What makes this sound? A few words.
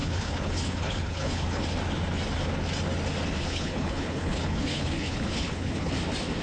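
freight train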